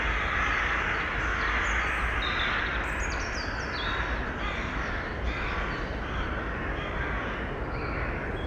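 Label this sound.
bird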